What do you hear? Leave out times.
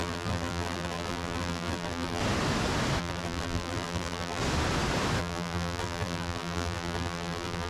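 Waterfall rushing: a steady, even sound of falling water that does not change.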